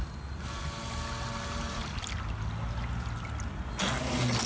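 Electric drive motors of a Carp Lounge RT4 radio-controlled bait boat running as it crosses the water, a faint steady whine over a low rumble, with water churning. About four seconds in comes a louder rushing burst.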